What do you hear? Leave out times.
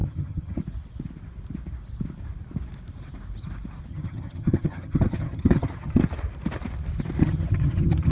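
Hoofbeats of a ridden horse cantering on sand arena footing, growing louder and fainter as it circles past.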